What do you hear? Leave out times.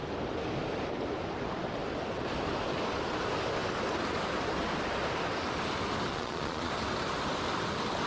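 Mountain stream water rushing steadily.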